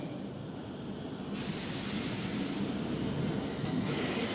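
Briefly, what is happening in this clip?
London Underground trains at a subway platform. A Central line train accelerates away with its traction-motor whine rising in pitch over rail and wheel noise.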